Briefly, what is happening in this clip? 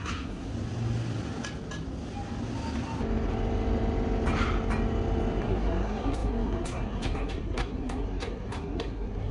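Casting-shop machinery: metal clanks and knocks.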